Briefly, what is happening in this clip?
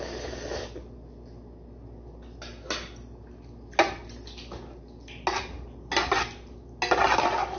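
Metal spoon clinking and scraping against a metal pot of ramyeon.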